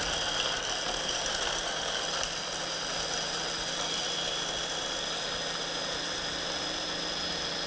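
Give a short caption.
Stick blender's motor unit on its mini-chopper bowl: a sharp click.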